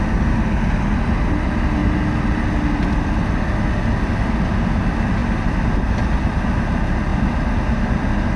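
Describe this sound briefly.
Liebherr A900ZW Litronic rail-road wheeled excavator's diesel engine running steadily.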